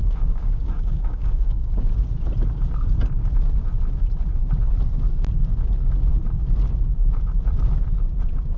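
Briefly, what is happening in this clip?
A car on the move, with a steady low rumble of road and engine noise and scattered knocks.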